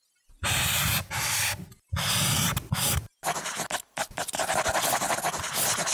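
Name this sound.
chalk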